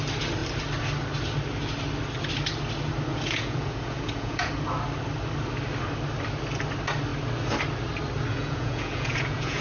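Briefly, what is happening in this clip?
A metal kitchen scoop scraping cooked acorn squash flesh from the shell and knocking it into a skillet: scattered short scrapes and clicks.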